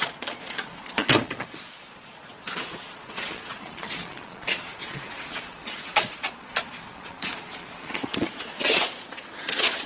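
Irregular knocks, clanks and scrapes of site tools being handled, with a spade digging and scraping into wet ground near the end.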